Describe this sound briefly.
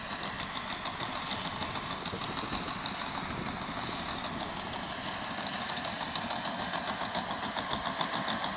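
Caterpillar D6N bulldozer's diesel engine working under load as it pushes gravel.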